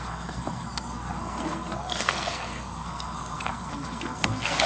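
Muddy water splashing as it is scooped up and thrown out of a paddy-field pool with a bucket: a splash about two seconds in and a louder one near the end, over a steady low rumble.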